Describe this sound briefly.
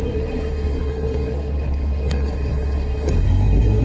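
Diesel engine of an Alexander Dennis Enviro400 double-decker bus, heard from inside the bus: a heavy rumble whose note climbs and drops again and again as the bus accelerates through its gears.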